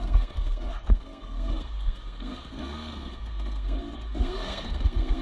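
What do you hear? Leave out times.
KTM enduro motorcycle engine revving up and down again and again as the rider works the throttle on a rough, rocky climb, with the bike rattling and knocking over rocks and a heavy low rumble.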